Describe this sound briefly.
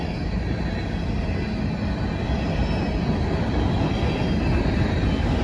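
Empty coal hopper cars of a freight train rolling steadily past close by. Wheels run on the rail with a continuous rumble and rapid repeated clicking as the trucks pass over rail joints.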